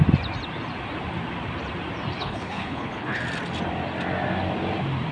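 Steady outdoor background noise with a short low thump near the start and a bird calling a few times around the middle.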